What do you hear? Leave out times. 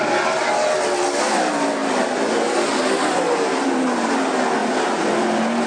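410 sprint car V8 engines racing on a dirt oval, loud and continuous, the engine note rising and falling again and again as the cars lift and accelerate.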